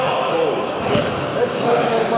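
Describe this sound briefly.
Basketball bouncing on a hard court, with short high squeaks and indistinct voices in a large, echoing hall.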